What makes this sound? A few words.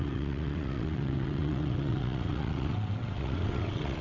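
ATV engine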